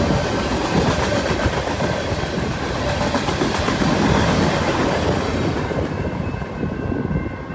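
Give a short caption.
Freight train of tank cars rolling past, steel wheels clattering over the rails.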